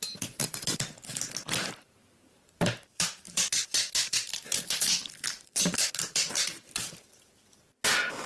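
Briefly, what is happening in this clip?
A quick run of close-miked kitchen handling sounds: a styrofoam box, water in a steel stockpot holding a lobster, and gloved hands pressing panko breadcrumbs. It is heard as many short crackles and knocks with brief quiet gaps between them.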